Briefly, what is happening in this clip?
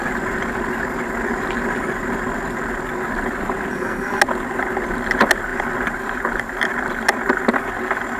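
Bicycle ridden along a dirt trail: steady rushing wind and tyre noise, with sharp knocks and rattles from the bike over bumps.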